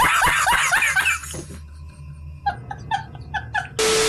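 A man's loud, hearty laugh in quick rhythmic pulses that fades out after about a second and a half. Near the end comes a sudden burst of TV static hiss with a steady test tone under it.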